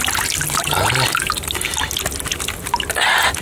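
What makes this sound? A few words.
water pouring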